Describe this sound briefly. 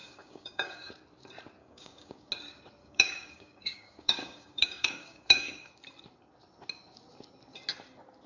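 A metal fork and spoon clink and scrape on a ceramic dinner plate in many sharp, briefly ringing taps, with chewing and crunching of food close to the microphone.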